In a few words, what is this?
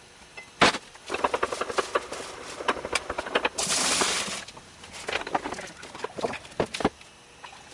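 cider press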